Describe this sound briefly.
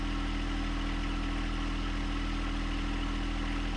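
John Deere 1025R compact tractor's three-cylinder diesel engine running steadily while the front-loader hydraulics lift the mower deck. Its note shifts briefly a few times.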